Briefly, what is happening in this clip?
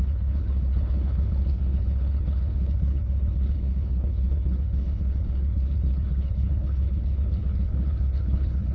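1985 Harley-Davidson FXRT's 1340 Evolution V-twin idling steadily with the bike stopped, a deep even rumble with no revving.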